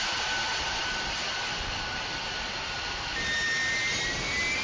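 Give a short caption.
F-35B Lightning II's F135 turbofan running on a ship's flight deck: a steady jet roar with several high whining tones.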